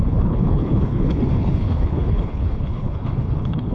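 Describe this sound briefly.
Wind rushing over an action-camera microphone in flight under a tandem paraglider, a steady rumble and buffeting.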